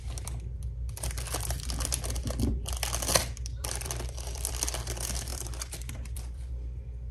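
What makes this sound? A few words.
packaging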